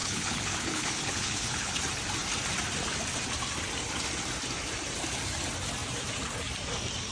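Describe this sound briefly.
Steady trickle of running water in a garden koi pond.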